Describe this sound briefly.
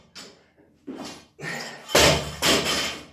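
50 kg barbell with rubber bumper plates dropped onto a rubber mat after each power clean.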